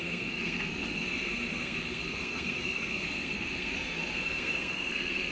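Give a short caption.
Freight train's wagons rolling past on the track.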